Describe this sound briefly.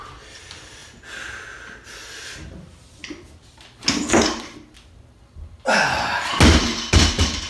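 Barbell loaded with heavy bumper plates being dropped and set down on a lifting platform between snatches.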